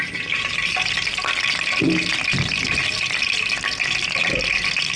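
Hot cooking oil sizzling and crackling in a pan, a steady hiss with fine pops throughout.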